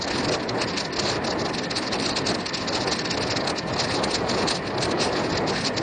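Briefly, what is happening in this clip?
Electric mountain bike riding a dirt forest trail: a steady rough rushing and crackling of the tyres on the dirt and the shaking, jolted camera.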